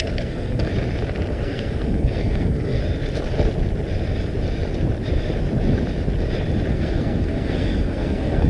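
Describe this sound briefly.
Wind buffeting an action camera's microphone over the rumble of fat-bike tyres rolling on a gravel track, with a few sharp clicks.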